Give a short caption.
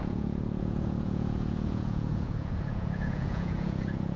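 Techspeed P1000 kart engine running hard at racing speed, heard from the driver's helmet. Its note drops a few times as the kart slows for corners and climbs again out of them.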